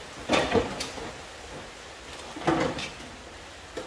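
Handling knocks and scrapes of a loose car front wing (fender) panel being offered up to the car body for a test fit: two short bursts, about half a second in and again near three seconds in, with a small click between.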